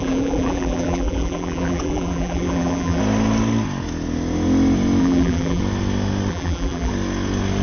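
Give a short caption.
Dirt bike engine running under way on a trail, the revs rising and falling with the throttle.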